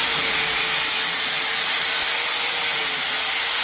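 Electric angle grinder running steadily with a high whine as its disc cuts through dry reeds sticking out of the top of a brick wall.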